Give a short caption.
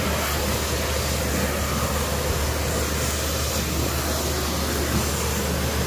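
Pressure washers running steadily: a constant low hum under a loud, even hiss of high-pressure water jets spraying onto the steel track and concrete.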